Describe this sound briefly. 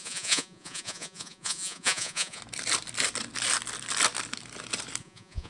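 Foil basketball card pack being torn open and crinkled by hand.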